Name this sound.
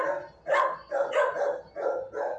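dog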